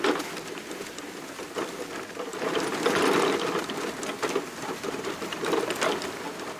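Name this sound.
dry grass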